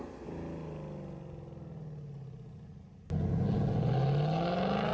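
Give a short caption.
Ford Mustang Mach 1's V8 exhaust with a Steeda mid pipe, heard from a car alongside as it accelerates and rises in pitch several times.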